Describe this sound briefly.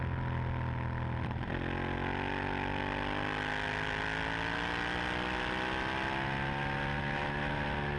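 Ducati 1198's L-twin engine at racing speed, rising in pitch through each gear with a short break at every change and dropping in pitch under deceleration.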